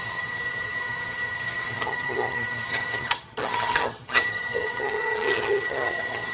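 Brother MFC-J4535DW inkjet all-in-one scanning through its automatic document feeder: the feed and scanner motors run with a steady whine, broken briefly about three seconds in with a few clicks.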